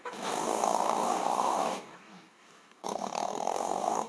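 A young man imitating a truck engine with his voice: two long, rough, rattling throat sounds, each about a second and a half, with a short pause between.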